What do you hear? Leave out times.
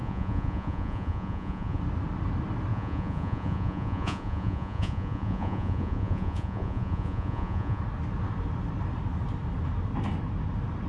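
VIRM double-deck electric train running steadily, heard from inside the driver's cab: a continuous low rumble with a few sharp clicks.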